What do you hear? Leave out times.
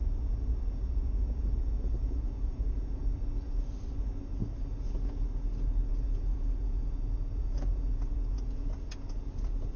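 Inside a moving vehicle's cabin: a steady low engine and road rumble.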